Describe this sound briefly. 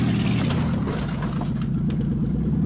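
A car engine revving hard under load, its pitch rising and falling several times, with short bursts of scraping, rushing noise in between.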